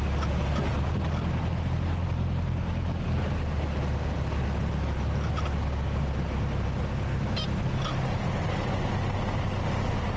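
Cabin sound of a Piper Warrior's four-cylinder piston engine and propeller throttled back for landing, a steady low drone with air rushing past the airframe.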